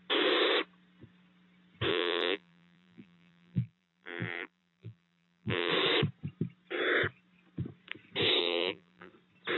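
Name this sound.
barn owl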